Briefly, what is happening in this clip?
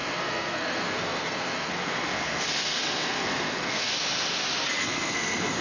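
R42 subway train pulling out of the station and picking up speed. A steady rumble.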